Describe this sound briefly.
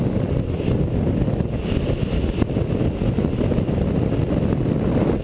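Wind rushing steadily over the microphone in gliding flight, a dense low rumble with no let-up.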